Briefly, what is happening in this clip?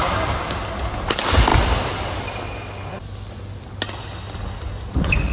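Badminton rally: sharp racket-on-shuttlecock hits.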